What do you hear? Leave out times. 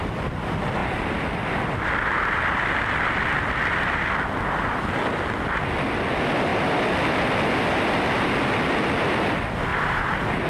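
Loud, steady rush of air buffeting the microphone in freefall during a wingsuit or skydive flight. It shifts in tone now and then as the airflow changes.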